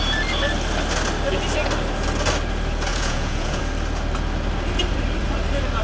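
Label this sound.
vehicle horn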